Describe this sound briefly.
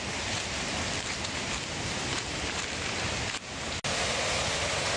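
Steady rushing of water.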